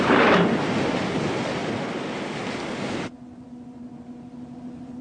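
Ship's deck gun firing: a blast with a second bang under half a second in, then a long rumble that fades and cuts off suddenly about three seconds in, leaving a faint steady hum.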